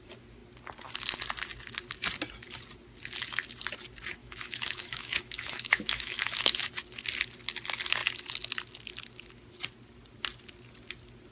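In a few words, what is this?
slime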